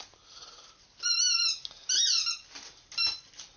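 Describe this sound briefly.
A dog tearing the wrapping paper off a present, with paper rustling and ripping, and several high-pitched squeaks.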